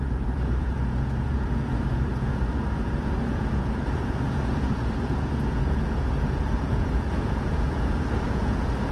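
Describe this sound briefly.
Steady low rumble of a car driving at highway speed, heard from inside the cabin: engine and tyre road noise.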